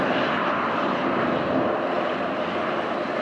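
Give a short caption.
Airbus Helicopters H225 Super Puma's twin turboshaft engines and main rotor running steadily on the ground: a loud, even turbine whine over rotor noise, ahead of take-off.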